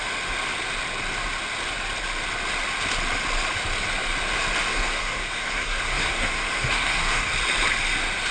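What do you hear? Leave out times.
Rushing whitewater of a flood-swollen river heard from a kayak running the rapids, with water splashing against the boat and paddle.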